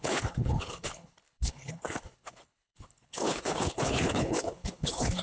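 Crinkling, crunching rustle of a manure sack being gripped and lifted, in uneven bursts with a short break a little past the middle.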